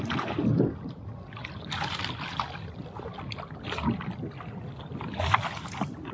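Hooked peacock bass thrashing at the water's surface, several short splashes.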